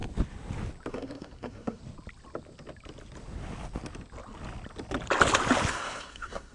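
Scattered knocks and rattles against the kayak, then a large blue catfish splashing hard at the surface beside the kayak about five seconds in, the loudest sound, lasting about a second.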